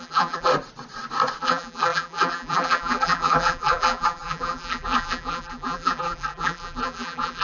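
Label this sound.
scratch stylus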